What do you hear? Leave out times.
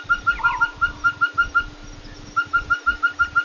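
Pre-dawn African bush night chorus.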